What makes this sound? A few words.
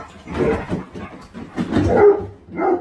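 dog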